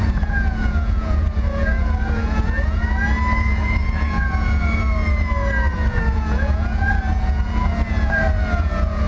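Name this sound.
siren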